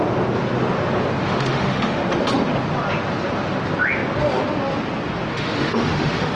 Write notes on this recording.
Leonardelos pizza. Northwest of the capital. Double track corner. On 167th street. Traffic of cars and buses accelerating, a car alarm, horns, people's voices, fragments of people's conversations, truck engines, car whistles, and people unloading objects that appear to be restaurant material.